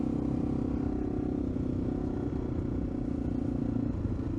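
AJP PR7's single-cylinder engine running steadily as the motorcycle rides along. Its note dips briefly about three and a half seconds in, then picks up again.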